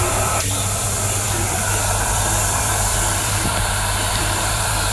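Steady static hiss from an HF transceiver's receiver, with a low mains hum underneath.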